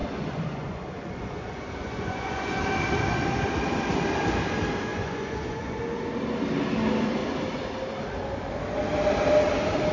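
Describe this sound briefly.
Electric train running. Its traction motors whine with several tones that rise slowly in pitch as it gathers speed, over a rail rumble.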